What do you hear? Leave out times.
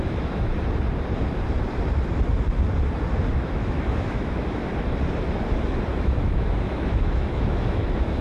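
Pacific Ocean surf on a sandy beach: a continuous, even wash of breaking waves with a heavy low rumble.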